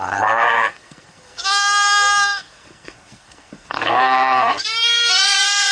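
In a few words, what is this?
lamb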